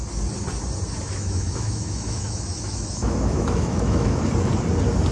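Insects chirring steadily in a high, even hiss over a low outdoor rumble. About two and a half seconds in, the insect sound drops away and a broader, duller ambient noise with a faint steady hum takes its place.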